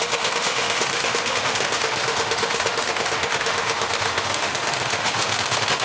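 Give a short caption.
Vintage single-cylinder two-stroke hot-bulb tractor engines running steadily under load with a rapid, even beat, pulling heavy road graders through mud.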